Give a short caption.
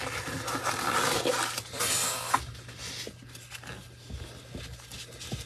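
Intermittent rustling and crinkling from things being handled.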